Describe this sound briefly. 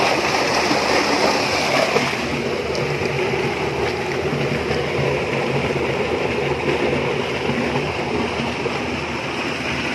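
Irrigation water rushing along an earthen channel.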